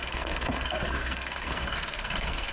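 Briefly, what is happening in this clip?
Mountain bike's rear freehub ticking as the wheel turns without pedalling.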